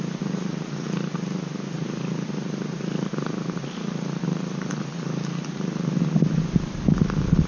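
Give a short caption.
Domestic cat purring steadily, picked up with the microphone held very close.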